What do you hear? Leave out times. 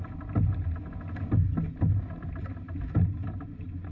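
Sailing yacht under way: a low, gusty rumble of wind buffeting the microphone and water rushing past the hull.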